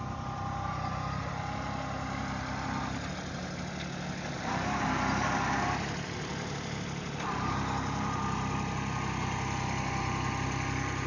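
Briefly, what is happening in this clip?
Compact diesel tractor engine running steadily while it drives a PTO rotary tiller through the soil.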